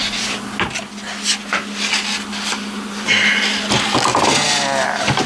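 A sheet of plywood being lifted and slid into place against a school bus ceiling: a knock, light clicks, then scraping and rubbing of the wood that is loudest about four seconds in. A steady low hum runs underneath.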